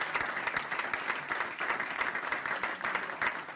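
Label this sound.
applause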